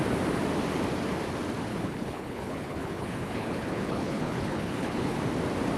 將軍岩, Lüdao Township - Rocky coast
Rocky coast, sound of the waves
Zoom H2n MS +XY